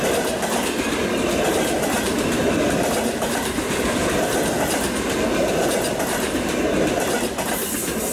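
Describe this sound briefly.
Russian EP20 electric locomotive and its double-deck passenger coaches running past on the track.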